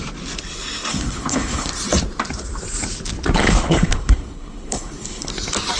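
Handling noise as a red PVC tube with electrical cable taped to it is worked through a hole drilled in a ceiling, among insulation: irregular scraping and rustling, with a few sharp knocks around the middle and again near the end.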